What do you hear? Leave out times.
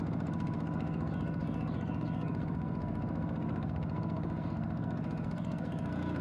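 Two-wheel walking tractor's single-cylinder diesel engine running steadily while ploughing a flooded rice paddy. It fades slowly.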